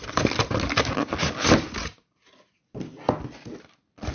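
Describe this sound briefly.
Cardboard collection box and its clear plastic blister tray being opened and handled: irregular crinkling, rustling and light knocking of plastic and card, with a few short pauses.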